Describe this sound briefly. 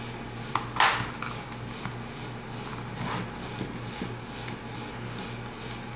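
Plastic snap clips of a 7-inch tablet's back case clicking loose as the case is pried open with a small flathead screwdriver: about a dozen sharp clicks spread out.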